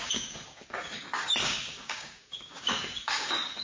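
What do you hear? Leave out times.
Table tennis ball being hit back and forth, clicking off the paddles and bouncing on the table with a short high ping on each hit.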